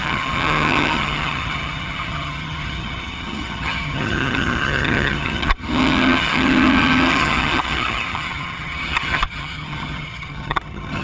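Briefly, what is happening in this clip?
KTM EXC-F 250's single-cylinder four-stroke engine being ridden hard, its pitch rising and falling again and again as the throttle opens and closes. A steady rushing noise runs under it.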